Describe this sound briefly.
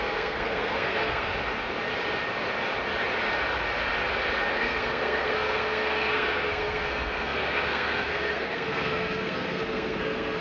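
Jet airliner engines running at low power, a steady rushing noise with a held whining tone.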